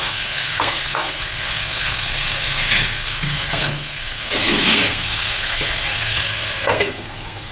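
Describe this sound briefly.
Banana-stem pieces frying in hot oil in a kadai, sizzling while a spatula stirs and scrapes against the pan with frequent clicks.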